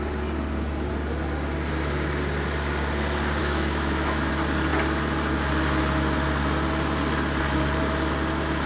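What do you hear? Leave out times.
Komatsu PC120 hydraulic excavator's diesel engine running steadily under working load as the machine digs and swings.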